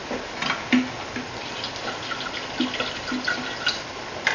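Water poured from a plastic bottle into a Thermomix bowl through the lid opening: a faint, steady trickle with scattered small ticks.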